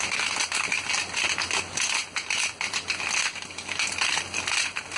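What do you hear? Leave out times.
X-Man Volt Square-1 puzzle being turned and sliced quickly in the hands as it is scrambled.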